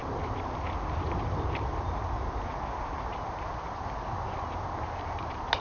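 Footsteps on a dirt-and-gravel track, heard as faint scattered ticks over a steady low rumble, with a few sharper clicks near the end.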